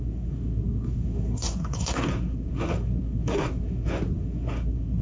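Takis Blue Heat rolled tortilla chip being bitten and chewed: about six crisp crunches at uneven intervals, the first about one and a half seconds in, over a faint steady low hum.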